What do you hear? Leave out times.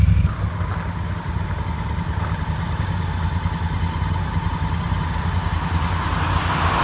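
Honda Africa Twin parallel-twin motorcycle engine idling. After a cut, adventure motorcycles pull away, their engine pitch rising steadily as they accelerate.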